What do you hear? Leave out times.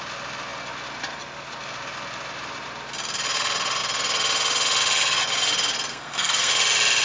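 Shopsmith spinning an abrasive sanding disc while a steel lathe gouge is ground against it in a sharpening guide.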